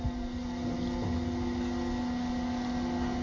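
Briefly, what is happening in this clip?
Hydraulic static pile pressing machine's engine and hydraulic power unit running steadily, a constant hum over a low rumble, while its crane hoists a concrete pile.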